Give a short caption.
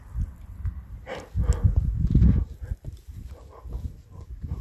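A vehicle driving past on the road.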